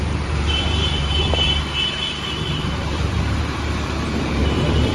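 Steady low rumble of road traffic and engines.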